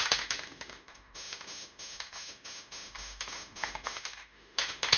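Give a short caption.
Aerosol spray paint can hissing: runs of rapid short bursts.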